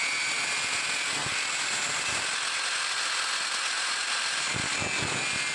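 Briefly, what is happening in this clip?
Electric angle grinder running steadily at full speed.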